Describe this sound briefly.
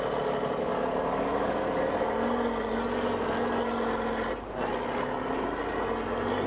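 Tatra 813 Kolos 8x8 military truck's air-cooled V12 diesel pulling hard as the truck climbs a steep dirt mound, its pitch rising and falling with the throttle.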